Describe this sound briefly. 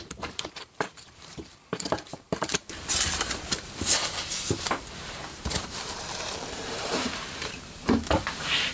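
Old upholstery fabric and stuffing being pulled and torn off a wooden stool frame: dry rustling and ripping.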